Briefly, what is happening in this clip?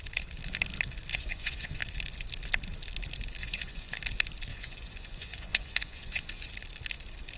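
Underwater sound through a camera's waterproof housing.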